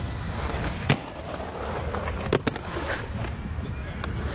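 Open-air skatepark ambience: a steady low rumble with several sharp clacks on concrete, the loudest about a second in and a quick pair about two and a half seconds in.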